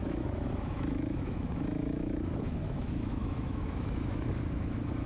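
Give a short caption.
Off-road vehicle engine running continuously as it rides a dirt trail, its pitch rising and falling with the throttle.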